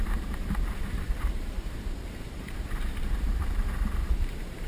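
Wind rumbling on the microphone as a mountain bike rolls along a gravel and dirt track, with faint crunching and light rattling from the tyres and bike.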